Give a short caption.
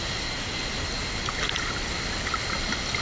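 Underwater ambience heard through a Water Wolf camera's sealed housing.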